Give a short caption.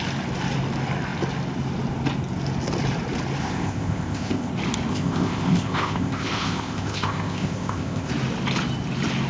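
Steady low drone of a distant bulk carrier's engine, with wind on the microphone and scattered brief splashes of small waves.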